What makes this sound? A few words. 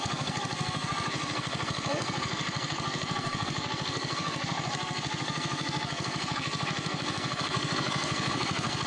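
engine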